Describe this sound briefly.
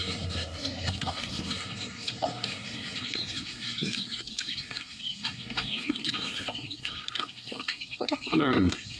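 Chickens clucking and small birds chirping in the background, over the soft clicks and smacks of rice and fish being eaten by hand and chewed.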